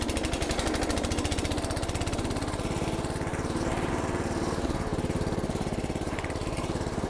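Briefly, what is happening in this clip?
Small engine driving a forage chopper, running steadily.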